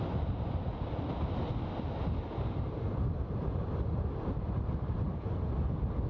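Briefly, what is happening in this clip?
Wind buffeting the microphone at the open window of a 1920s CPH 'Tin Hare' diesel railmotor running at speed, over the railcar's steady low running rumble.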